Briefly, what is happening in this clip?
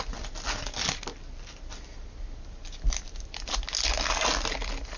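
Foil trading-card packs being torn open and the wrappers crinkled, one pack after another.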